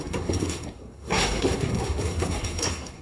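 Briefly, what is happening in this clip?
Steel tooling and parts being handled on a flypress bed.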